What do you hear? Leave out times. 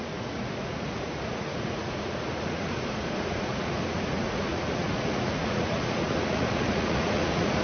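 Steady rushing roar of a river waterfall's whitewater, growing gradually louder.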